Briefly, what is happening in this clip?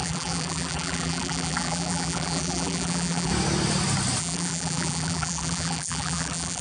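Outdoor forest ambience: a steady low hum throughout, a steady high insect-like drone, and scattered short high chirps.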